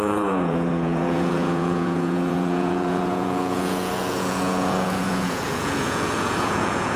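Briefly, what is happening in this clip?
Fire engine siren held at a high, steady pitch.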